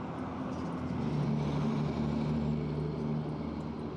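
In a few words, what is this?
car engine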